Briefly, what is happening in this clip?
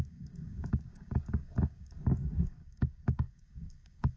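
Underwater audio through a camera's waterproof case: irregular muffled knocks over a low rumble, with a faint fast ticking above them.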